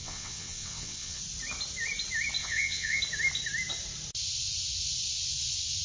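Steady high-pitched drone of an insect chorus, with a bird singing a run of about seven quick, repeated slurred notes in the middle. The drone cuts out for an instant about two-thirds of the way through, then carries on.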